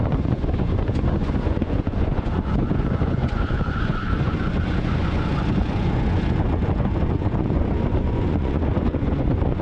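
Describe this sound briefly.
Onboard sound of a 390 cc go-kart engine running hard, its pitch rising and falling through the corners and straights.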